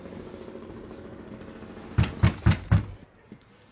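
A steady low hum, then four quick knocks on a room door about a quarter second apart, starting about halfway through.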